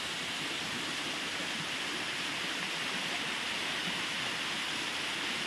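Waterfall pouring down a rock face close by: a steady, even rush of falling water.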